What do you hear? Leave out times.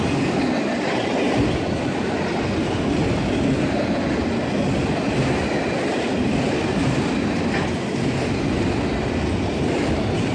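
A freight train of autorack cars rolling past at trackside: steady, loud noise of steel wheels running on rail, with a faint high wheel squeal above it.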